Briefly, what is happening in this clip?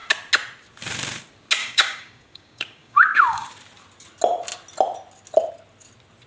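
Indian ringneck parakeet calling.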